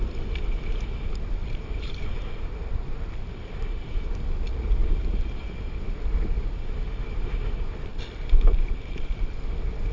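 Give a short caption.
Water splashing and gurgling against a camera held at the waterline as a snorkeling spearfisher surfaces and swims.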